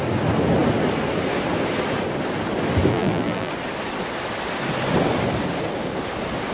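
Ocean surf washing up on a beach, with swells as waves come in about a second, three seconds and five seconds in; the sound cuts off abruptly near the end.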